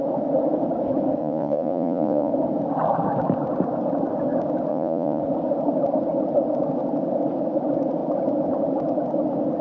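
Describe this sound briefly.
Creek water flowing and gurgling, heard through an underwater camera's waterproof housing as a steady, muffled rushing hum.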